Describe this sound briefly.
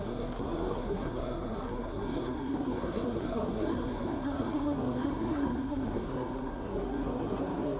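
Renault Ceres 95X tractor engine running steadily under way on the road, heard from inside the cab.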